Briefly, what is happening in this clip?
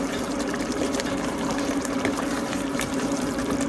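Wooden spoon stirring and lifting a thick pot of pondu, cassava-leaf stew, giving soft wet squelches and small ticks, over a steady low hum.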